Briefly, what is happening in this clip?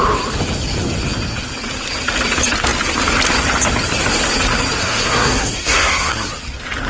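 Mountain bike descending a rough dirt and gravel trail: tyres running over loose stones, the chain and frame rattling over bumps, and the rear freehub clicking as the rider coasts.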